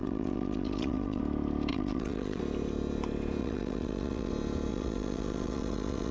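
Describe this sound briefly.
Electrofishing machine (a 22-FET inverter kích cá unit) buzzing steadily with a layered electrical hum while it shocks the water.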